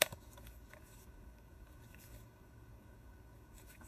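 A single sharp click from the plastic flashlight being handled, about a quarter of a second in, followed by faint rubbing and ticking of fingers on its plastic body.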